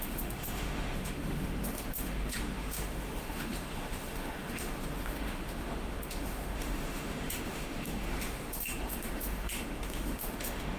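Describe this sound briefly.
Eating pakhala, rice soaked in water, by hand from a steel bowl: scattered small wet squishes, drips and clicks as the fingers scoop and squeeze the rice, with chewing, over a steady low hum.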